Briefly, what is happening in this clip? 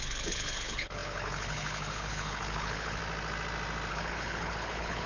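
Farm tractor's diesel engine running under load while working its front loader.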